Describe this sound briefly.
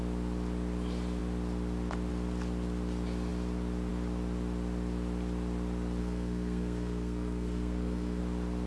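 Steady electrical mains hum, a low buzz made of several evenly spaced tones.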